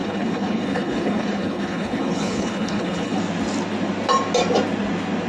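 Water poured from a steel vessel into a ceramic bowl of sago pearls being washed, with two sharp clinks of metal against the bowl about four seconds in.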